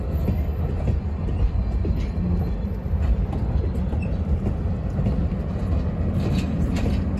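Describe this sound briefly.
Passenger coaches rolling past close by.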